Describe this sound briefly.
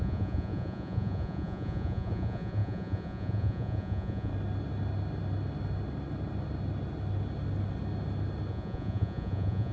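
Engine and airflow noise inside the cabin of a small aircraft in flight: a loud, unbroken drone with a strong low hum and thin, steady high tones over it.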